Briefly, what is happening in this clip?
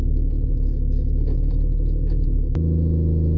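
Jeep's engine and tyres droning inside the cabin while driving on a dirt road, a low steady rumble.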